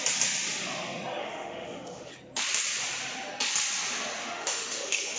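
Airsoft pistol firing a string of sharp shots, about eight in irregular groups, each crack echoing off the concrete of a large hall.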